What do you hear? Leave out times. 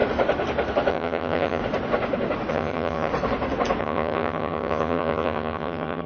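A train running past with a fast, even rhythmic beat and hiss, slowly fading a little.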